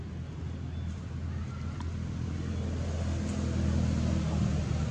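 Low, steady engine hum from a motor vehicle, growing louder about halfway through.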